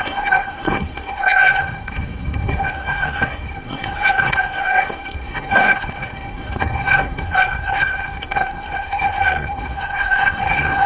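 Bicycle brakes squealing in short, repeated bursts at one steady pitch as the bike descends a rough trail, over knocks and rattles from the bike bouncing on rocks and a low wind rumble on the microphone.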